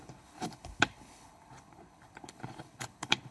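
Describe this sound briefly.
Irregular plastic clicks, taps and scrapes from a plastic trim pry tool and a small screwdriver working at a Mercedes W124 dashboard speaker grille to pry it loose.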